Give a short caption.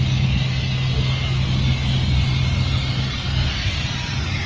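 Electric motor and propeller of a radio-controlled P-51 Mustang model whining overhead.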